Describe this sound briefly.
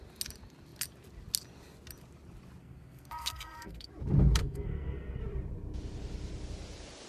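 Car keys jangling and clicking.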